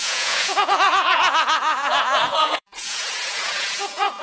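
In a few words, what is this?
fire extinguisher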